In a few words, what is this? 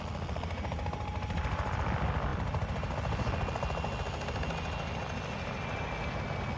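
helicopter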